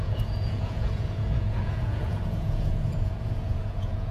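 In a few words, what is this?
machine hum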